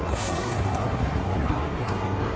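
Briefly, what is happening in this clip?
Steady low rumble of road traffic.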